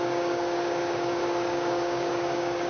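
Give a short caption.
Powder-coating spray booth running: a steady whir and rush of air from the booth's extraction fan, with a constant hum, while a hand-held powder-coating gun sprays powder.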